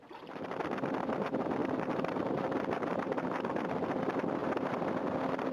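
Outboard motor of a small aluminum skiff running steadily with the boat underway, with wind noise on the microphone. The sound comes up about half a second in and then holds steady.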